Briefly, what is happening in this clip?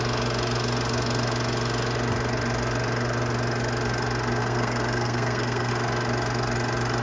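Film projector running: a steady, unchanging mechanical hum and whir.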